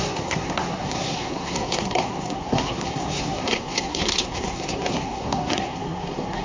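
Hall room tone with a faint steady hum, broken by scattered small clicks and rustles of objects and papers being handled.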